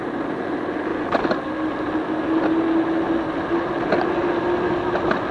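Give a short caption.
E-bike's 1000-watt, 48-volt electric hub motor running under throttle with a steady whine, over the rush of wind and tyre noise that grows slowly louder as the bike picks up speed. A few sharp knocks sound now and then.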